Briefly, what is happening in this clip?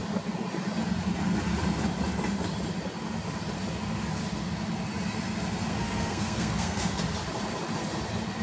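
Loaded freight train cars, mostly covered hoppers, rolling past close by: a steady rumble and clatter of steel wheels on the rails.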